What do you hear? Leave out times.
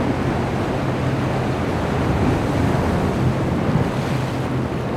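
Center-console boats' outboard engines running with a steady low drone under the wash of wake and choppy water, with wind buffeting the microphone.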